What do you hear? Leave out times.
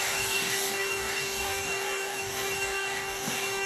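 Blow-dryer brush (hot air brush) running, its fan motor making a steady rushing whine as it dries hair, the level wavering slightly as it moves.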